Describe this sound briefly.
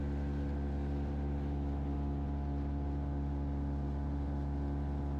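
Motorboat engine running at a steady speed, with an even, unchanging drone.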